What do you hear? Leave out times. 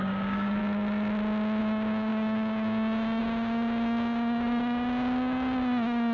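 Suzuki GSX-R750 SRAD's inline-four engine, heard loud from on board at speed.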